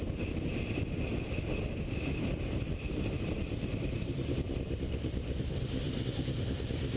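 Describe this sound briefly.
Yamaha XJR motorcycle's inline-four engine running under way, with wind noise on the microphone.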